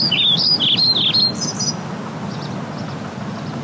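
Ruby-crowned kinglet singing: a quick run of repeated, rising-and-falling whistled phrases, ending about two seconds in with a few higher notes, over a steady low background hum.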